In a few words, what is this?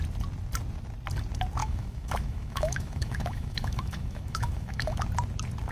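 raindrops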